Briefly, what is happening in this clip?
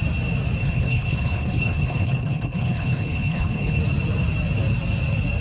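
Insects droning steadily in two high, even tones, over a low rumble, with a couple of faint clicks.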